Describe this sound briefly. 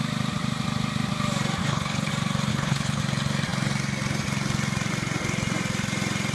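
Small engine of a Mametora tracked mini dump carrier running steadily at an even speed.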